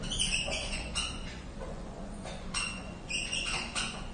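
Marker pen squeaking and scratching across a whiteboard while writing, about a dozen short strokes in quick succession.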